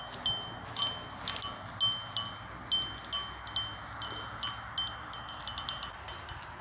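Small metal chimes tinkling, struck at uneven intervals a few times a second, each strike leaving a short high ringing tone.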